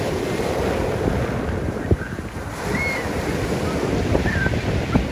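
Sea waves washing on the shore, with wind gusting on the microphone. A few short, high calls come through faintly about midway.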